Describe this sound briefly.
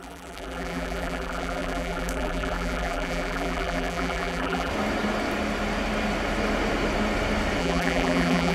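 Class 66 diesel locomotive's two-stroke V12 engine running with a steady drone as it approaches, growing gradually louder.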